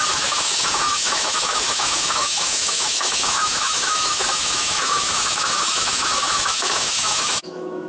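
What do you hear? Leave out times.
Angle grinder fitted with a flap disc sanding the cut end of a steel coil spring: a steady grinding hiss with a thin whine.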